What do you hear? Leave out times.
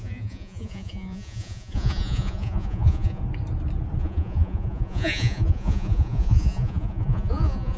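Steady low road and engine rumble inside a moving car's cabin.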